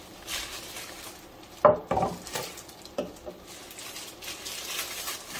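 Plastic-gloved hands rubbing oil into a cypress-wood bread board: a soft, hissing rubbing sound, with a few light knocks as the board is handled. The rubbing grows steadier over the last couple of seconds.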